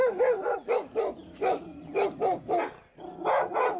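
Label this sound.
dog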